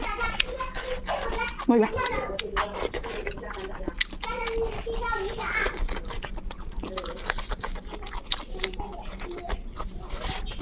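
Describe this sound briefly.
Close-miked eating of noodles and vegetables from a spicy hot-pot bowl: chewing and slurping with many sharp, wet mouth clicks, and short wordless vocal sounds in between.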